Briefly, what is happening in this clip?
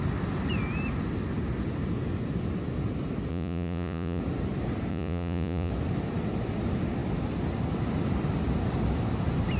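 Pacific Ocean surf breaking and washing up a sandy beach.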